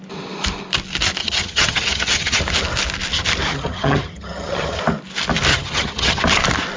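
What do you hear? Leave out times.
A chef's knife slicing through a head of red cabbage: crisp crunching, crackling strokes in quick runs.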